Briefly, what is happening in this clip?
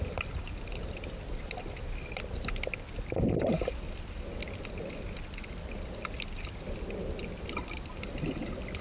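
Underwater ambience picked up by a camera held below the surface while snorkeling: a steady muffled water noise with faint scattered clicks. A few louder muffled surges break through.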